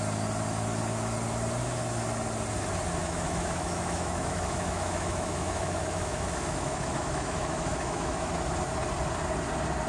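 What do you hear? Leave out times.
1999 Cummins 5.9-litre 24-valve diesel in a Ford F350, tuned with an Edge Juice comp box, running.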